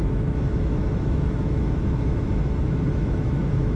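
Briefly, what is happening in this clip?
Inside the cabin of a Boeing 757 on final approach: a steady low rumble of airflow and its Rolls-Royce RB211-535 turbofans.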